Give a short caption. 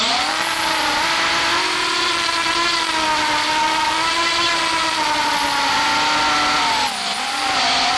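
FPV quadcopter's brushless motors and propellers whining, recorded by its own onboard camera. The pitch sweeps up and down again and again as the throttle is punched and eased.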